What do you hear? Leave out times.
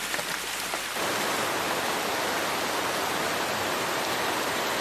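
Rain falling steadily on open water.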